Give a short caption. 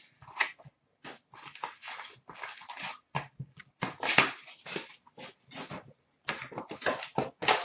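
Hands opening a cardboard hockey card box and handling the wrapped card packs inside: a string of irregular crinkles, rustles and cardboard scrapes.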